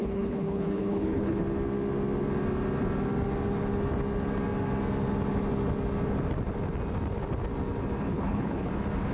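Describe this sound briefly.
Turbocharged sport side-by-side engines at full throttle on a quarter-mile drag pass, holding a steady high engine note under heavy wind noise.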